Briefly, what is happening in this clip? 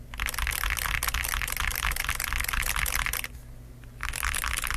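Fast continuous typing on an Akko MOD007B HE PC mechanical keyboard with Cream Yellow magnetic (Hall effect) switches and dye-sub PBT OEM-profile keycaps.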